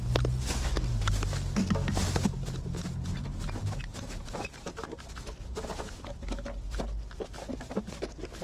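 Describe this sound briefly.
Empty aluminium drink cans and bottles clinking and knocking as they are lifted with a litter-picker grabber and dropped into a plastic bin bag held open on a hoop, in a quick run of scattered clicks.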